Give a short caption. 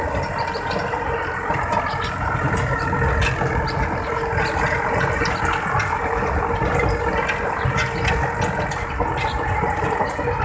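Massey Ferguson MF-260 tractor's diesel engine running steadily under load while it drives a rotavator churning through dry soil. The sound fades gradually as the tractor moves away.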